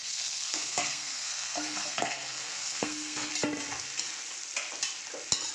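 Boiled potatoes sizzling as they hit hot oil and fried spices in a wok, while a metal spoon scrapes and clanks against the pan, stirring and breaking them up. Among the scrapes there are short metallic rings and one sharp clack about two-thirds of the way in.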